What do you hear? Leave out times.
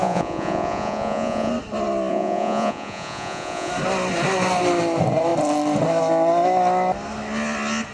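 BMW E36 race car's engine at full throttle, its pitch repeatedly climbing and dropping back as it shifts up and lifts off between corners, with tyres squealing as the car slides.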